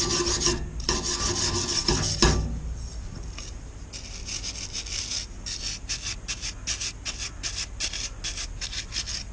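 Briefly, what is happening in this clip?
Small brass wire brush scrubbing aluminium window fittings and an aluminium strip, in fast back-and-forth rasping strokes that come in runs with short pauses.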